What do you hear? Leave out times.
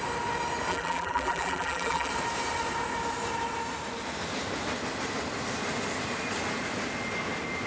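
Double-stack container freight train rolling past on a curve, with a steady rumble of wheels on rail and long, steady squeals from wheel flanges grinding on the curving track.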